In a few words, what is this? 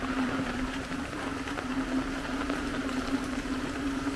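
motor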